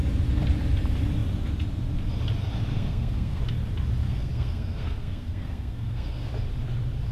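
A steady low rumble with a few faint taps and clicks.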